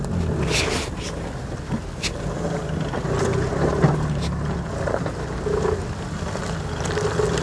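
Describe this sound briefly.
Military jeep's engine running at low speed in off-road driving, its pitch rising and falling a little with the throttle, with sharp knocks and rattles as the vehicle jolts over ruts.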